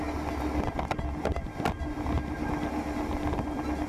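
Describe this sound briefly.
Haines Hunter 680 Patriot boat under way: its engine running steadily at cruising speed under a rush of wind and water.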